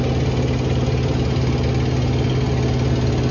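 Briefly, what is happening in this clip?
Antonov An-2's nine-cylinder Shvetsov ASh-62 radial engine running steadily in flight, heard from inside the cockpit as an even, unchanging drone with a strong low hum.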